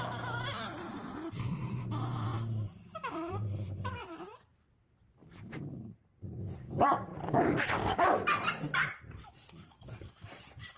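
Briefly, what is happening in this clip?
Two dogs growling at each other in a play tug-of-war over a rope toy.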